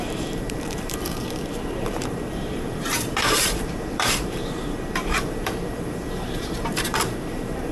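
Steel candy scrapers clinking and scraping on a steel candy table while a batch of hot sugar is worked to even out its temperature. A few short clatters, the loudest about three and a half seconds in, sound over a steady background hum.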